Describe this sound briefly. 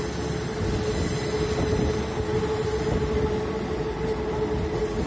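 Train running steadily, heard from inside the carriage.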